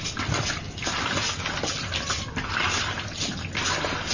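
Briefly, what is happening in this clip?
Wet squelching and squishing as a hand kneads raw chicken pieces through a thick curd-and-spice marinade, with irregular, soft squelches that come and go.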